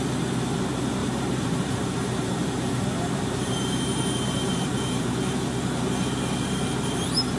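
Truck-mounted crane's engine running steadily. From about halfway through, a thin high squeal is held for about four seconds, then rises sharply and ends in a short click near the end.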